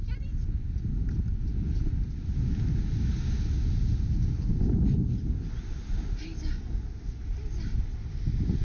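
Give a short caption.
Wind buffeting the camera's microphone: a heavy, uneven low rumble that swells and dips, with ocean surf washing underneath.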